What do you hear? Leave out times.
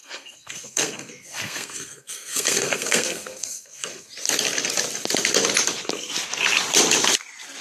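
Long black plastic pipes being handled: irregular knocks, clatter and scraping as they are shifted against each other and over the ground.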